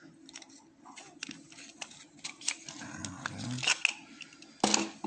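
Small metallic clicks and taps from a picked VRV10 euro cylinder lock being turned over and handled in the fingers, with a louder knock about four and a half seconds in.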